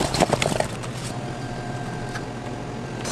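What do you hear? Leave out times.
Cake-making work sounds: a knife and a metal cake ring scraping and clicking against sponge cake layers and a countertop.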